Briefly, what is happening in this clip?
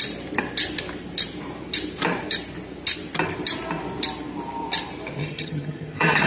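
Metal wire whisk beating cake batter in a ceramic bowl.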